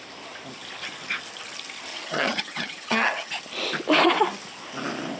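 Young puppies play-fighting, giving a run of short yips and squeals in the second half.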